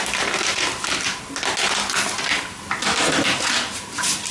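Plastic packet of ground almonds crinkling and rustling in the hands as it is tipped and emptied, a string of short crackles.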